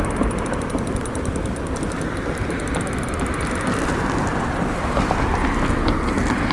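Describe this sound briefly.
Road traffic: a steady hiss of tyres, with cars swelling past a couple of times.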